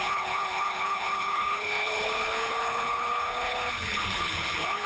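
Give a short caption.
Yamaha KT100 single-cylinder two-stroke kart engine at racing speed, heard from on board.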